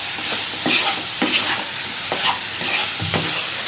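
A spatula stirs and scrapes diced potatoes and shallots in a nonstick frying pan over a steady frying sizzle. Irregular short scrapes and knocks against the pan punctuate it, the lowest knock coming a little over three seconds in.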